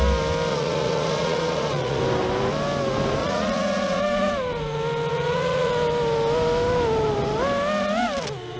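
Racing quadcopter's four Emax RS2306 brushless motors whining, the pitch rising and falling with the throttle. Near the end the whine dips sharply and then climbs steeply again.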